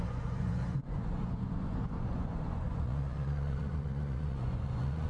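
Motorcycle engine running under way, with wind noise over it. The engine note drops briefly about half a second in and climbs again about two and a half seconds in as it picks up speed.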